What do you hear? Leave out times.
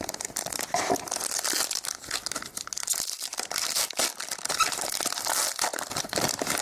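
Silvery plastic-foil wrapper of a trading-card booster pack being torn open and crinkled by hand: an irregular run of sharp crackles and rips.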